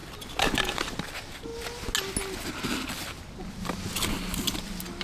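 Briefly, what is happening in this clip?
Camping gear being handled at a fabric tool bucket: scattered sharp clinks and knocks of metal tools.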